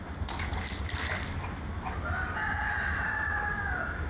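A drawn-out animal call, one long pitched note from about two seconds in to the end, preceded by a few short sounds.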